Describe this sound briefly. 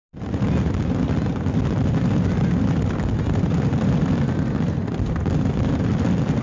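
Fireworks display: a dense, continuous barrage of shell bursts and crackle, heavy in the low range.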